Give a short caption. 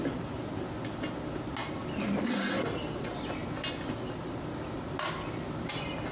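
Small metal kettle grill being put together by hand: a handful of sharp metallic clanks and clinks as its parts and lid are set in place.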